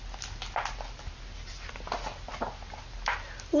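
Paperboard picture-book page being turned and handled: a few faint, scattered paper rustles and light taps.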